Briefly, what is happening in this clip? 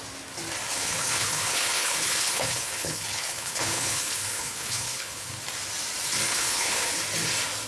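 Chicken, onion and aromatics frying in a stainless steel wok while a wooden spatula stirs and scrapes them.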